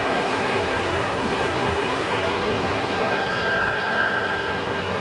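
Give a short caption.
Steady drone of an idling diesel train engine.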